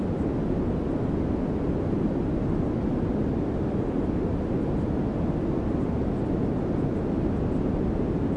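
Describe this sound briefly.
Loud, steady low rumble of even noise, with no tone, rhythm or change in it.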